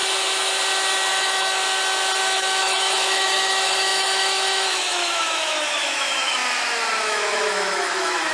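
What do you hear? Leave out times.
Hand-held electric wood router running at full speed with a steady high whine as it makes a pass cutting a spline slot in a chair leg through a guide jig.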